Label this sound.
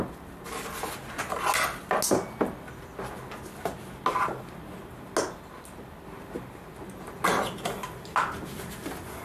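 headlight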